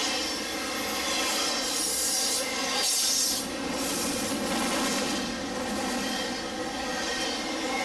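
Double-stack intermodal container train rolling past at close range: a steady, loud noise of freight car wheels running on the rails.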